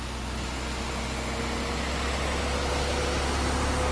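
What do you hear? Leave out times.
A heavy vehicle engine running.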